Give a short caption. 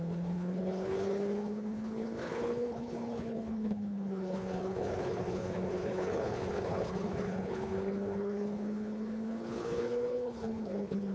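A car engine under hard track driving, heard from inside the cabin, with road and wind noise. Its pitch climbs and falls with throttle and gear changes.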